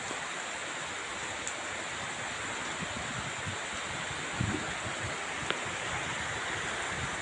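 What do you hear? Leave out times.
Heavy rain falling steadily, mixed with the rush of a swollen, muddy flood stream. A few low thumps on the microphone.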